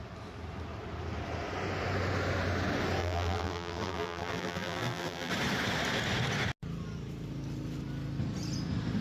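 Ride-on miniature railway train passing close by, its wheels running on the rails over a low hum, growing louder as it approaches. It cuts off abruptly about six and a half seconds in, and a quieter steady noise follows.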